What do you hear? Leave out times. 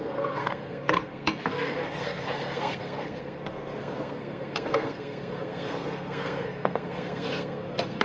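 Plastic spatula scraping and tapping against a nonstick frying pan while a thin sauce is stirred: many short clicks and scrapes through the first two-thirds.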